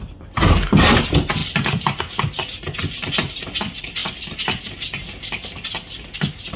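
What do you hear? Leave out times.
A cat's claws scratching and scrabbling at the hard plastic sides and floor of a storage tub in fast, repeated strokes.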